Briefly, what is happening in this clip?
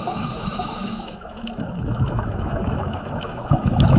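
Scuba diver breathing underwater through a regulator.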